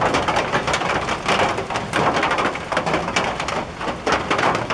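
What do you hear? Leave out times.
Heavy rain pattering on a tin roof, a dense, steady clatter of drops.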